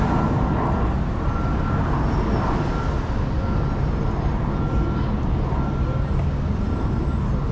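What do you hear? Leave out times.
Steady city traffic and road noise heard while driving, with a low engine and tyre rumble.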